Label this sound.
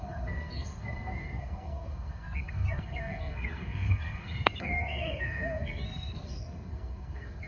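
birds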